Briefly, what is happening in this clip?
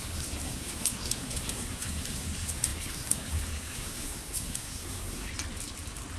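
Wood fire burning in a clay tandir oven: the burning sticks crackle with many sharp, irregular pops.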